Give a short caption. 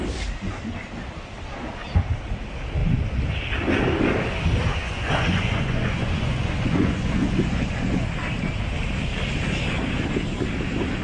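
Seaside ambience: wind buffeting the microphone over a steady wash of small waves on a rocky shore.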